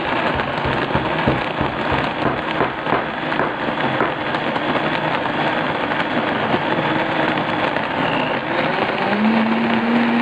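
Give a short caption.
Vitamix blender motor running at speed, churning a liquid mix of raw eggs, broth and whole supplement capsules, with a faint whine that comes and goes.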